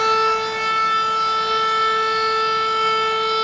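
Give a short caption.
A fire engine's warning signal sounding one loud continuous tone, held at a single steady pitch without rising or falling.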